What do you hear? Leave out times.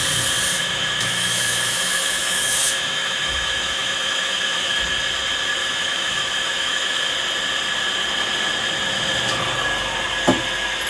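Workshop machine motor running with a steady high whine.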